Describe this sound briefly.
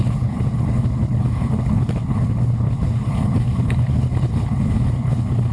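Loud, steady wind rumble on a GoPro's microphone, with road noise, while riding a racing bicycle at speed in a bunch.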